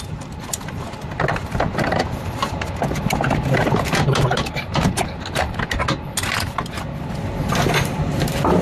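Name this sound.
ratchet wrench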